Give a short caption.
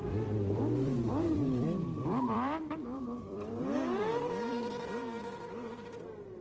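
Sport bike engine revved over and over, its pitch rising and falling in quick blips and longer pulls.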